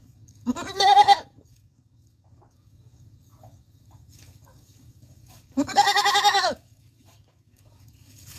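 Goat bleating twice, each bleat about a second long with a wavering, quavering pitch.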